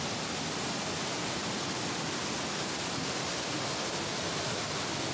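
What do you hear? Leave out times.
Steady rushing noise of a muddy stream in flood after rain, the churning water running as an even roar with no let-up.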